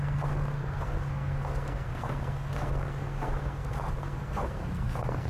Carpenter Ave, Newburgh, NY, USA - Walking Downing Park
Morning walk through Downing Park in the snow on my way to the grocery store. Zoom F1 w/ XYH-6 Stereo Mic
New York, United States, 29 January 2021, 09:40